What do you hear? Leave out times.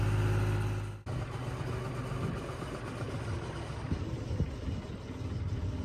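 Farm tractor engine running steadily, heard from the driver's seat.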